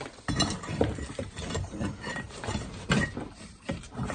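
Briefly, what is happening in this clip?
Ash and brick rubble being scraped and dug out of a brick stove's firebox, with irregular clinks and knocks as a hammer strikes and pokes at the cast-iron fire grate.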